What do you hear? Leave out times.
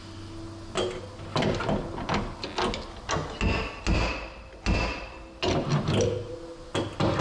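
Slide hammer dent puller clanking again and again as it is jerked against pins welded to the steel door skin, pulling a dent out of a pickup's front door.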